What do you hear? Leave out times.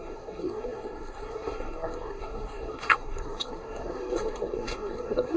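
Underwater ambience.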